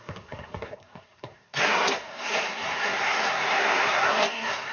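Handheld stick blender running in a plastic jug of cold-process soap batter, mixing in colour, in one steady burst of about three seconds starting about one and a half seconds in. Before it come quieter knocks against the jug.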